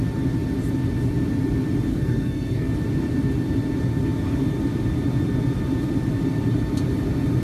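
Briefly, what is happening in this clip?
Steady low rumble of a jet airliner's engines and rushing air heard from inside the passenger cabin on descent toward landing, with a faint steady whine on top.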